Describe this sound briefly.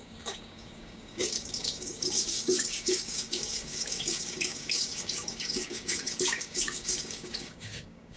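Knife cuts through a root vegetable onto a wooden cutting board, three separate strokes.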